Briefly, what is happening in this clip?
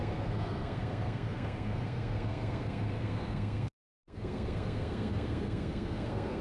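Steady room tone of a busy museum gallery: a constant low hum under a noisy background, with faint indistinct voices of visitors.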